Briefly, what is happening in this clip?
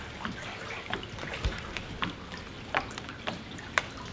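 Floodwater dripping and lapping.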